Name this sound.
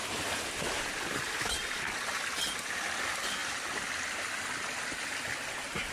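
stream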